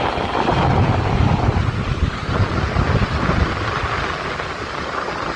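Wind buffeting the phone's microphone in gusty low rumbles, strongest in the first half and easing after, over the steady hiss of surf.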